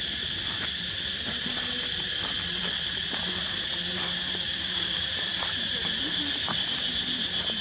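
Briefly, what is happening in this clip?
Steady chorus of insects.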